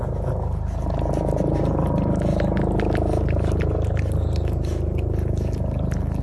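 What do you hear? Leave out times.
Several cats crunching dry kibble from a plate, a run of small crisp crunches and clicks over a steady low hum.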